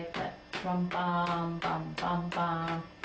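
A woman singing a syncopated short-long-short rhythm (eighth-quarter-eighth) on "bum" at one steady low pitch, while tapping a steady beat with her hands, left and right, about two and a half taps a second.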